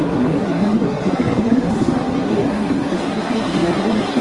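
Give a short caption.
Rome Metro line C train running, heard from inside the passenger car: a steady rumble of wheels and running gear.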